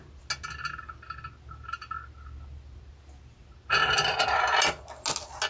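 Compass made of sphere magnets spinning on its big center ball on a marble surface, giving a faint fluttering ring like a spinning coin that dies away. A few seconds later comes a louder rolling scrape of the balls on the stone, then several sharp clicks of the metal magnet balls knocking together.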